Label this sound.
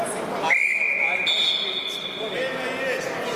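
whistle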